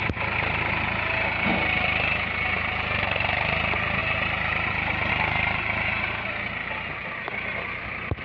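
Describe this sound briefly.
Mahindra 401 DI four-wheel-drive tractor's diesel engine running steadily as the tractor drives along a furrow.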